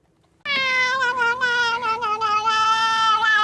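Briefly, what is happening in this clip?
Cat yowling.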